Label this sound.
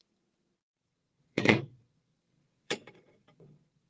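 rivets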